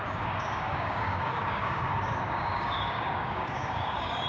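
A basketball bouncing on a gym court amid steady crowd chatter during a game.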